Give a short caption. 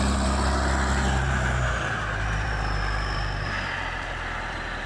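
Motor grader's big turbocharged diesel engine running as the machine drives.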